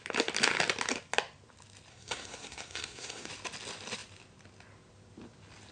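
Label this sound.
plastic wrapper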